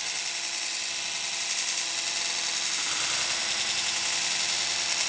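K'nex launch mechanism's plastic gears running, giving a steady, light whir with a fine rapid ticking texture.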